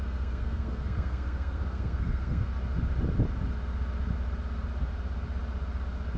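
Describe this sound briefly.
Vehicle engine idling steadily, heard from inside the stopped vehicle's cab as a low rumble.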